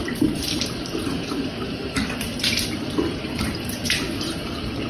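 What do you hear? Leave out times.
Bathroom faucet running into a sink while water is splashed onto a face from cupped hands, with a few brief louder splashes among the steady flow.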